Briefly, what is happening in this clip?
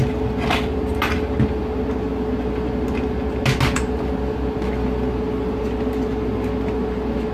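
Plastic clicks and snaps from an Audi TT instrument cluster being taken apart by hand, its catches released and the circuit board and dial face handled. The clicks come scattered.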